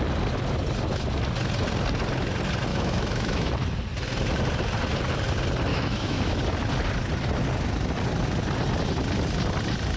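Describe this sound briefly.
Racing kart running at speed on a wet track: a loud, steady rumble of engine drone under dense road and wind noise, with no letup.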